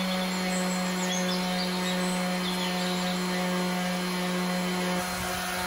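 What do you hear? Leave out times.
Electric random orbital sander running with a steady, even hum as it sands a wooden dresser top.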